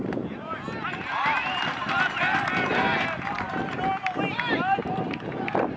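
Several people shouting and calling out at once, raised voices overlapping with no clear words.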